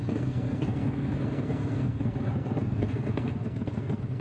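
Four-stroke drag-race motorcycle engine idling loudly and steadily through an open race exhaust, with a rough, uneven beat.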